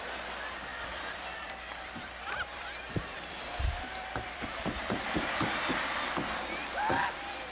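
Theatre audience noise, a steady murmur of laughter and voices. In the middle stretch it carries a run of short sharp taps, about three a second, most likely the comedian's footsteps on the stage.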